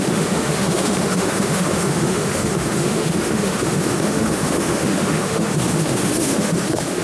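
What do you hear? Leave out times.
Shallow spring-fed stream running and rippling steadily over small drops.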